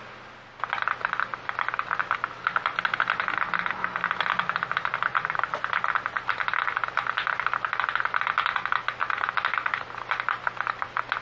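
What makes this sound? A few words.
mechanical keyboard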